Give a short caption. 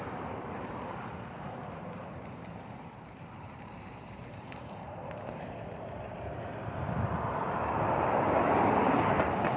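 Rushing noise of riding a bicycle on a dirt path, with wind on the phone's microphone and the tyres rolling.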